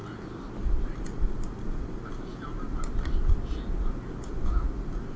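A low, uneven rumble with a few light ticks and clicks scattered through it.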